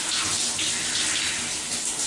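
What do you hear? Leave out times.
Shower water running and splashing, a steady rush with uneven spatter.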